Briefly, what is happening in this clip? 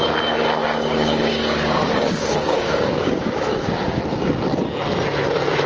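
PZL W-3A Sokol helicopter flying overhead: steady, loud rotor and twin turboshaft engine noise.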